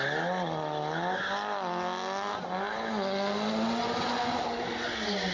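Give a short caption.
Drift car engine revving hard, its pitch swinging up and down again and again as the throttle is worked, over the long screech of the rear tyres spinning and sliding through a continuous drift.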